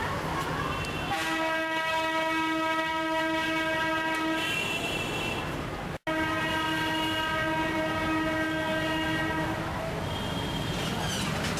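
A horn blowing long, steady single-pitched blasts, one of about three seconds and then another of about three and a half seconds, over background street noise.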